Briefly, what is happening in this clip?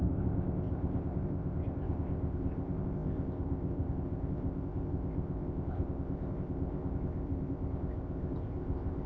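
Steady low roar of airliner cabin noise inside a Boeing 737-700, the engines and airflow heard as an even rumble with a constant hum underneath and no change in level.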